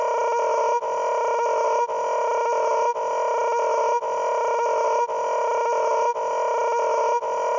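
A steady pitched tone, broken by a brief dip about once a second, repeating like a loop.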